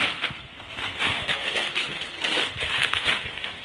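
Plastic bags crinkling and rustling as they are handled, in irregular soft crackles.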